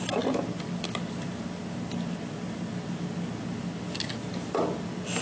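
Scattered small clicks and knocks from handling a plastic test vial and a reagent dropper bottle during a drop-by-drop calcium titration, with a sharp knock about four and a half seconds in. A steady low hum runs underneath.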